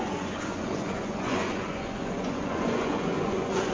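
Steady rolling noise of ride-on swing cars' small plastic wheels running across a hard play floor, heard in a large indoor room.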